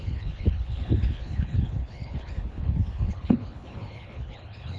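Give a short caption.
Low, uneven outdoor rumble with irregular surges, with faint bird chirps over it.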